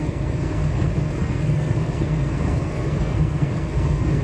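Steady low rumble of road and engine noise inside the cab of an ambulance-conversion camper truck cruising on the highway.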